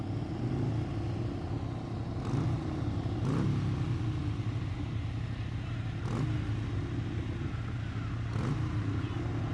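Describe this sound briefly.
Quad bike (ATV) engines running at idle with a steady hum.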